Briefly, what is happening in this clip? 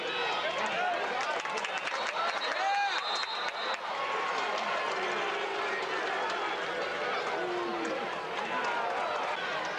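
Football spectators in the stands talking and shouting over one another, a steady mix of many voices with the odd louder call standing out.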